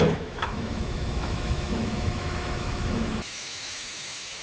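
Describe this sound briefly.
O-Jung MW 808II hydraulic motor-wrecking press running with a steady hum, with a few loud sharp cracks and bangs as it breaks apart a scrap electric motor's case and stator.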